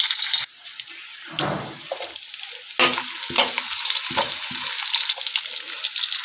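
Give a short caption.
Ginger, garlic and onion sizzling in hot oil in an aluminium wok, later squid frying, while a metal spatula stirs and clinks against the pan.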